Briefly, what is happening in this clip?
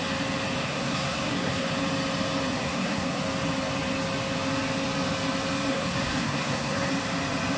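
Barbershop hair-suction vacuum drawing air through a ceiling-hung hose and brush nozzle as it is run over the neck and head to clear off cut hair: a steady rushing suction noise with a steady hum.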